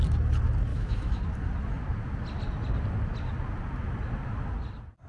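Outdoor street ambience: a steady low rumble with faint, brief bird chirps now and then. It drops away for an instant about five seconds in.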